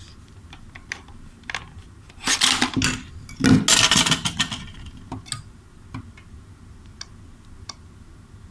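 Handling noise from a plastic phone VR headset: scattered clicks, then two loud rattling clatters about two and a half and three and a half seconds in as the phone is pulled out of the headset.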